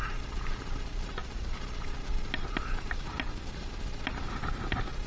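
Handling noise while an angler plays a hooked bass: a handful of sharp, irregular clicks and knocks from the tackle and the body-worn camera, over a low wind rumble on the microphone.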